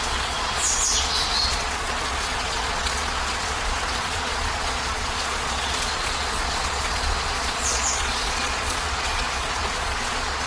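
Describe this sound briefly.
Steady heavy rain on a van roof and windows, heard from inside, with a low rumble underneath.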